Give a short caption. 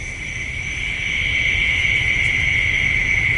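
Night chorus of calling insects.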